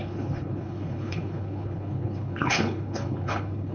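A Doritos corn tortilla chip crunched while chewing: a quick run of quiet crunches about two and a half to three and a half seconds in, with faint room tone around them.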